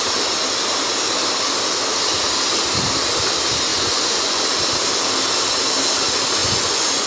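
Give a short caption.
A steady rushing hiss, with scattered soft low thumps of hands pressing and creasing a sheet of paper against a hard floor.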